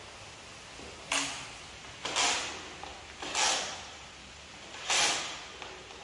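Cordless drill driving screws into the metal corner brackets of a projection screen frame in five short bursts, about half a second each and a second or so apart.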